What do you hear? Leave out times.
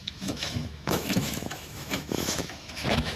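Knife cutting squid into rings on a cutting board, with a few sharp knocks of the blade on the board.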